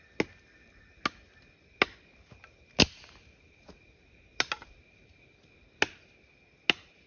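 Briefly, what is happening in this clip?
A large knife chopping into a wooden branch.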